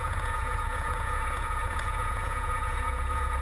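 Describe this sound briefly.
Modified pulling tractor's engine idling steadily, with no revving.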